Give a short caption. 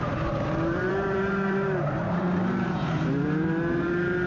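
Onboard sound of a Focus midget race car's four-cylinder Ford Focus engine at racing speed on a dirt oval. The engine note holds high down the straights.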